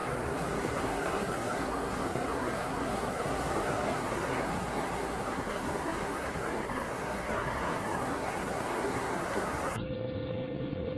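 Ocean surf washing around the feet in a steady, loud rush, mixed with wind buffeting the microphone.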